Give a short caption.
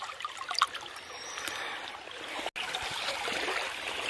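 Shallow creek water running and trickling.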